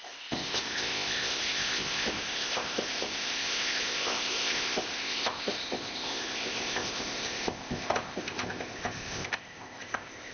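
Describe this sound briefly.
Vibratory bowl feeder running with a steady low hum while small clip parts rattle and click along its track.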